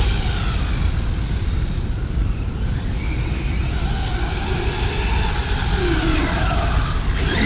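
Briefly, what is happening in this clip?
Electric RC monster truck's motor whining up and down in pitch as it repeatedly accelerates and slows, over a steady low rumble.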